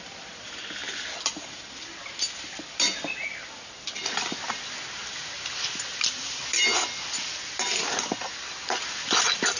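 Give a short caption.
Metal spatula scraping and knocking against a metal karahi as a thick mashed-potato filling is stirred and pressed.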